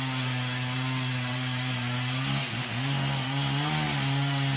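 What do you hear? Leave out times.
Chainsaw revving up and running steadily through a felling cut in a large tree trunk.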